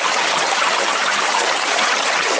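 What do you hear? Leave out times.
Shallow forest stream flowing: a steady, even rushing of water with faint scattered ticks.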